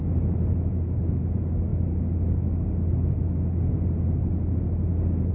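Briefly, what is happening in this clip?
Steady in-flight cabin noise of a Boeing 737-900ER, heard from a window seat over the wing: a low, unbroken drone of its CFM56-7B turbofan engines and the air rushing past the fuselage.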